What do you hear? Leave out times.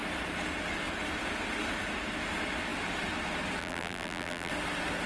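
Diesel freight locomotive hauling a loaded timber train through a station.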